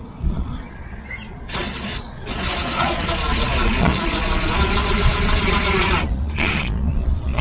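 Cordless drill-driver driving stainless steel screws through a plastic rear bumper skirt: a short burst about one and a half seconds in, a steady run of nearly four seconds, then another short burst near the end.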